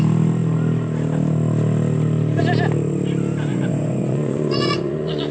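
A young goat bleating three times in short, high, wavering calls over a steady low hum. The sound cuts off suddenly near the end.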